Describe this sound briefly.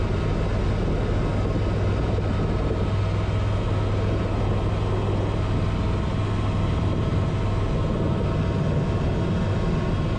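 Helicopter turbine engine and rotor noise, a loud steady drone with a strong low hum.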